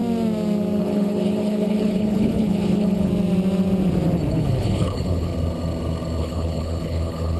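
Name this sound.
drone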